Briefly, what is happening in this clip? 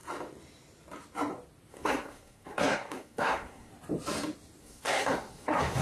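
Plastic window frames being pressed into the plastic walls of a toy dollhouse.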